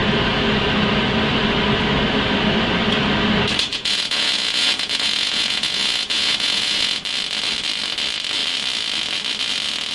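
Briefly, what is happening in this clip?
Eastwood MIG250 MIG welder laying two stitch-weld runs on square tubing.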